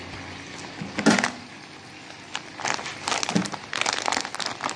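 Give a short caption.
Plastic bag of shredded mozzarella crinkling as it is picked up and handled, in short sharp crackles.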